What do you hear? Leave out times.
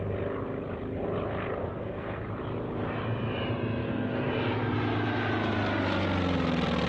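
North American T-28B Trojan's Wright R-1820 nine-cylinder radial engine and propeller flying aerobatics.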